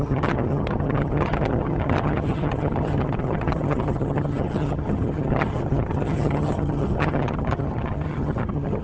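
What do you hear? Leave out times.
Steady wind noise buffeting the microphone of a helmet camera on a Yamaha NMAX scooter riding at about 35–45 km/h, with the scooter's engine running underneath.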